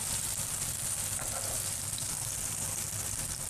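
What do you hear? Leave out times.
Chicken shami kababs shallow-frying in hot oil in a pan.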